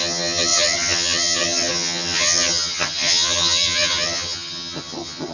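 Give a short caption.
Modified JL21 nitro two-stroke engine of an OFNA Hyper 10SC RC short course truck, revving up and down again and again under throttle.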